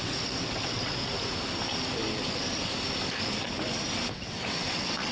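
Steady high-pitched chorus of night insects such as crickets, with a few sharp clicks and a knock between about three and four seconds in, then a brief dip in the sound.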